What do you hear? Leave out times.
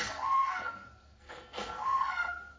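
Hand-pumped hydraulic engine hoist lifting an engine and transaxle.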